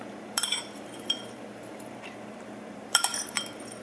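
Metal spoon clinking against a small ceramic bowl while scraping chopped bacon out of it: a quick double clink a little over half a second in, a lighter tap about a second in, and a cluster of three clinks at about three seconds, each with a brief ring.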